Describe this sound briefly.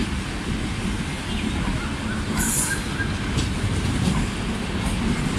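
Express train passenger coaches rolling past as the train pulls out: a steady rumble of wheels on rail that grows a little louder, broken by a few sharp high clicks.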